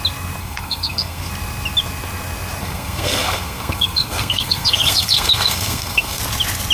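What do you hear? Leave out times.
A brood of Buff Orpington and bantam chicks, about three days old, peeping.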